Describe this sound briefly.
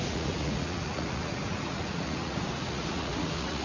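Steady rush of water: a rocky stream running over stones and water splashing down into a pool.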